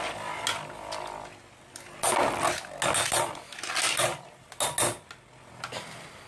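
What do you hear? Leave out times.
Two Infinity Nado spinning tops with metal battle rings, spinning and colliding in a clear plastic stadium.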